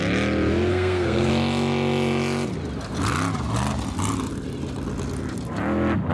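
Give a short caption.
Off-road race truck's engine revving hard, its pitch climbing and dropping again and again as it accelerates, shifts and lifts over rough desert terrain.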